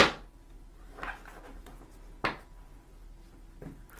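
A deck of tarot cards knocked and squared against a wooden tabletop while being cut: a sharp tap about a quarter second in, then softer taps near one second and two and a half seconds.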